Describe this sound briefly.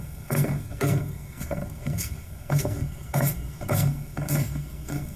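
Steel spoon stirring thick besan (gram flour) batter in a steel bowl.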